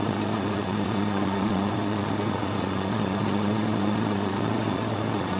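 Steady machine hum, an even drone with a few constant tones and no change in pitch or level. A few faint light ticks sit on top of it.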